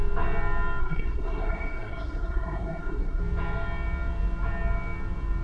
Savinjsko nabrežje, Celje, Slovenia - flood barrier resonance
from within flood barrier fragment at the river bank, church bells
2 November 2013, 17:14